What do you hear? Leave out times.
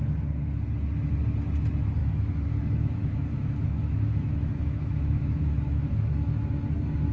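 A large vehicle's engine running steadily at constant speed, a continuous low drone with steady higher hums over it.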